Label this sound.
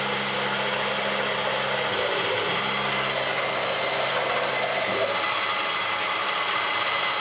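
milling machine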